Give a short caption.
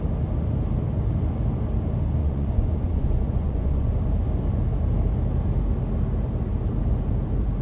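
Steady low rumble of a car cruising at motorway speed, tyre and engine noise heard from inside the cabin.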